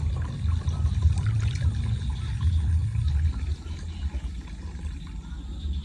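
Water splashing and trickling in a plastic basin as a hand scoops it up and pours it over a bathing baby monkey; the splashing eases off about four seconds in.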